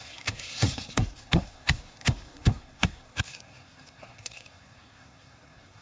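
Stone pestle pounding garlic cloves and black peppercorns in a stone mortar: about nine strikes at roughly three a second, stopping about three seconds in.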